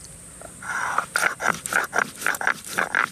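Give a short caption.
A cylindrical grinding stone is being rolled back and forth over cumin seeds on a flat stone slab (Bengali sil-nora), making a gritty, rhythmic scraping.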